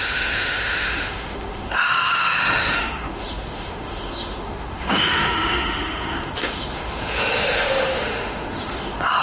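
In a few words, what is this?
breathing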